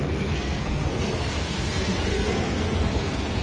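Steady, even rushing noise of an automatic car wash tunnel's equipment, with no distinct knocks or changes.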